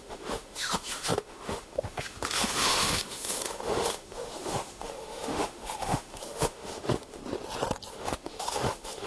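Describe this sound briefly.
Close-miked biting and chewing of large frost-covered ice chunks.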